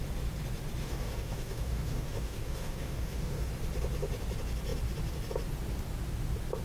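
Oil pastel stick scraping softly across a painted wood panel in short strokes, with a few faint clicks, the clearest near the end.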